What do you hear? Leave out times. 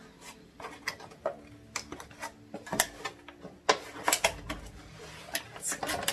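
Cardboard packaging scraping and rustling, with irregular sharp knocks and clicks, as the Giffin Grip's white plastic plate is worked loose from its fitted box by hand.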